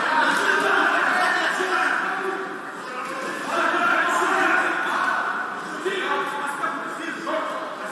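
Speech: a man talking, with no other sound standing out.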